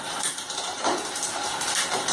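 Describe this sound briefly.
SRAM Eagle 1x12 mountain-bike drivetrain turned by hand: the chain runs over the 12-speed cassette, with repeated sharp clicks as the shifter and rear derailleur step it across the cogs. This is a gear test after assembly, and the shifts are going through cleanly.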